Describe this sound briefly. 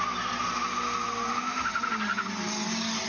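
Drag race cars launching: engines held at high revs with a wavering tyre squeal.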